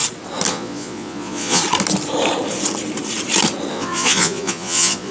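Trading cards being handled and slid against each other in the hands: soft rustles with a few sharp flicks as cards are moved, one after another.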